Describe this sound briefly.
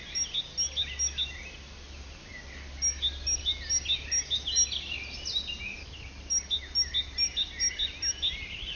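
Garden songbirds chirping and singing, short quick runs of high notes repeated again and again.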